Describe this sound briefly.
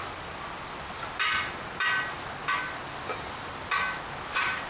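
Hammer blows on a cam bearing installation tool, driving a bimetal cam bearing into a Ford 428 FE engine block.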